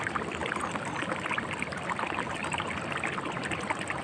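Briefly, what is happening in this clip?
Babbling river: a steady, unbroken rush of flowing water.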